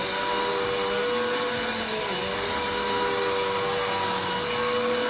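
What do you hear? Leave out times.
Bissell bagless upright vacuum cleaner running on carpet as it is pushed back and forth, with a steady motor whine.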